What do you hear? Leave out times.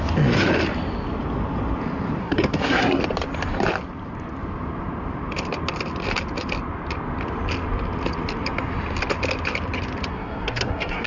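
Hands rummaging in a plastic tackle box.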